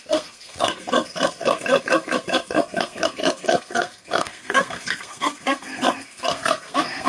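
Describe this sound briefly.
Domestic pigs grunting.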